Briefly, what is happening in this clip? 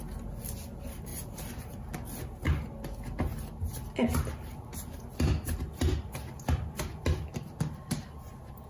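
Bread dough kneaded and folded by hand on a countertop: scattered soft thumps and pats as the dough is pressed and turned on the counter.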